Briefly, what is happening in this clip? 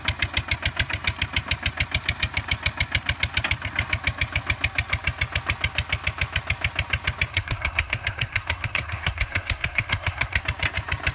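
Walking tractor's single-cylinder diesel engine running steadily under load while pulling a plough through rice-field mud, with a rapid, even exhaust beat.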